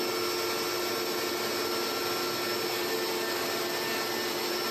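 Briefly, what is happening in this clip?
CNC router spindle and its dust-extraction vacuum running steadily while milling a carbon fiber sheet: a constant rushing noise with a steady whine over it.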